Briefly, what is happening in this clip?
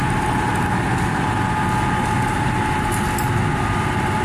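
Steady machinery hum of the moored ro-ro ferry MV Isle of Lewis, a constant mid-pitched tone over a low rumble.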